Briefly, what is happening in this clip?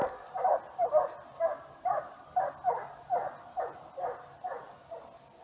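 Russian hounds giving voice on a hare's trail.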